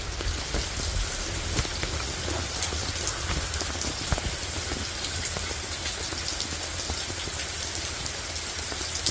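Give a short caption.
Steady spring rain falling, many small drop ticks over an even hiss, with a low rumble underneath.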